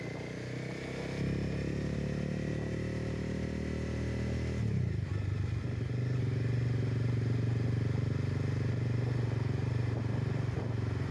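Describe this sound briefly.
Motorcycle engine running under way.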